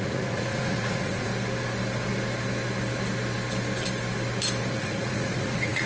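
Steady low hum of a countertop heating unit running with butter melting inside, with a few faint light clicks and clinks from about three seconds in and once more near the end.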